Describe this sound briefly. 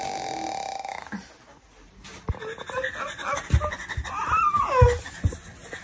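A young child and a woman making playful vocal sounds on a bed: short voiced noises.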